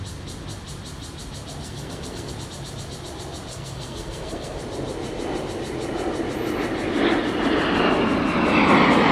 Beneath trees, Traffic Sound, Cicadas sound, Fighter flying through
Zoom H2n MS+XY